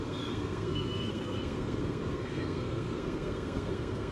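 Steady street traffic noise: a continuous low rumble of vehicles, with a faint brief high tone a little over half a second in.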